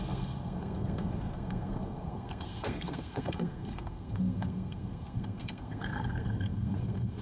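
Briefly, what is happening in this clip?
Vehicle engine idling with a steady low hum.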